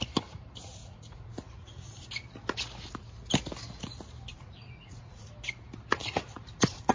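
Tennis played on a hard court: irregular sharp pops of racket strikes and ball bounces, mixed with quick footsteps. The loudest pops come a little past six and a half seconds in.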